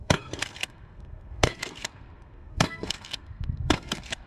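Pump-action shotgun fired four times, a little over a second apart. Each shot is followed by the clack of the pump being worked, with brief metallic ringing from the steel targets.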